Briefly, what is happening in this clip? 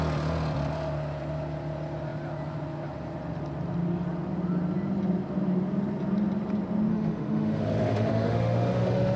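Ferrari 430 Scuderia's V8 running at low speed as the car pulls away, with two throttle blips that rise and fall in pitch.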